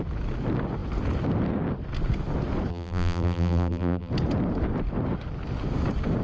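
Wind buffeting the GoPro microphone as a mountain bike descends a trail at speed. Tyres rumble over the ground throughout, with frequent sharp knocks and rattles from the bike going over bumps.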